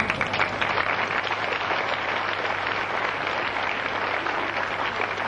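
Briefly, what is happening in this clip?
Audience applauding in a lecture theatre.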